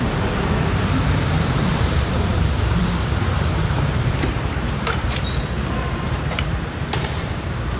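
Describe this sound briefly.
City street traffic.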